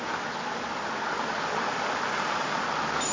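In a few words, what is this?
fountain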